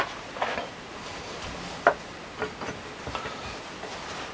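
A few light metal clicks and taps as small parts of an old Record No. 5 vice are handled while it is taken apart, the loudest about one and a half seconds in.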